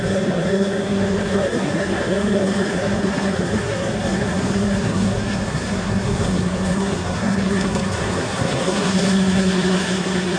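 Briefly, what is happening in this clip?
Forage harvester and tractor engines running steadily under load as chopped maize is blown from the harvester spout into a tractor-drawn trailer.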